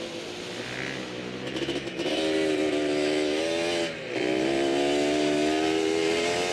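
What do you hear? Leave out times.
Quad (ATV) engine heard from the riding machine itself, running in the sand.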